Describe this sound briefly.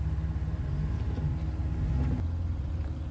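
Jeep's engine running steadily at low revs on a rocky off-road trail.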